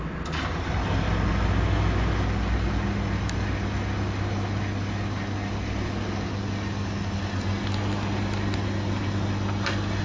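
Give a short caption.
Rex RL12X front-loading washing machine on its wool cycle, its motor humming steadily as the drum turns.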